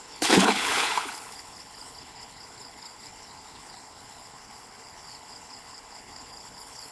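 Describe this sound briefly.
Insects, crickets among them, calling with a steady high-pitched ringing.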